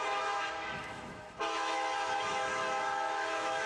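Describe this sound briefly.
CSX freight locomotive's air horn sounding a chord in a long series of blasts, some long and some short, for the grade crossing: really loud.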